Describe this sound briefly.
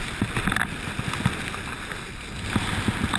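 Snowboard sliding and scraping over groomed, hard-packed snow, with a continuous rasp broken by many irregular sharp scrapes and knocks as it carves downhill.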